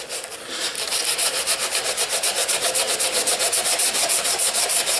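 Abrasive sanding block scrubbed rapidly back and forth over the back of a steel chisel, scouring off surface rust: a fast, even scratching rhythm of several strokes a second, growing steadier about a second in.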